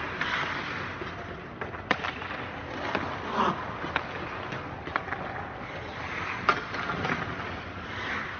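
Ice hockey skate blades scraping and carving across the ice in swelling strides, with several sharp clacks of stick and puck, the loudest about six and a half seconds in.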